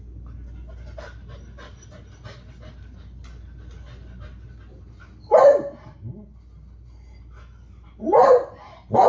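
Beagle barking three times: one bark about five and a half seconds in, then two in quick succession near the end.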